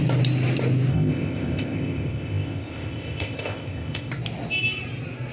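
A steady low hum runs under scattered sharp clicks and scrapes as a spoon and hands work crushed yeast powder into a heap of cooked rice.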